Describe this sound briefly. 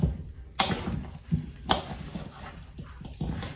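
Plastic spatula folding chunks of fruit through cream and condensed milk in a plastic mixing bowl.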